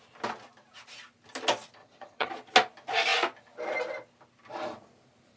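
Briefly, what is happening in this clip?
Hollow 3D-printed plastic airframe being handled and slid over a wooden workbench: irregular scraping and rubbing.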